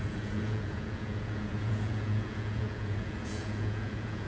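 Coal train hopper cars rolling past, a steady rumble of steel wheels on rail, with a short high-pitched hiss about three and a half seconds in.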